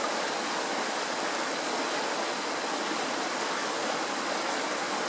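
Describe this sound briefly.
Shallow mountain stream rushing and splashing over rocks in small rapids: a steady, even rush of water that does not change.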